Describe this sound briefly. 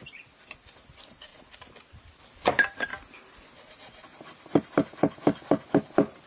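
Steady high-pitched chorus of insects, with a knife blade knocking on bamboo.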